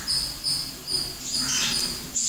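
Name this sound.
insect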